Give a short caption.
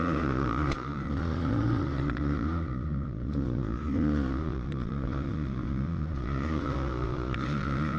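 Off-road dirt bike engine running under load, its pitch rising and falling continually as the throttle is worked along a rough trail.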